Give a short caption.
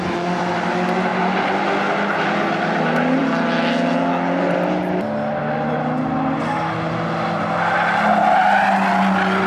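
Cars lapping a race circuit.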